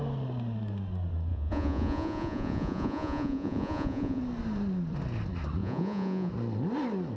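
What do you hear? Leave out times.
Kawasaki ZX-12R inline-four motorcycle engine in a Fiat 500 race car, its revs rising and falling again and again as it accelerates and slows between slalom cones. Heard first from the roadside.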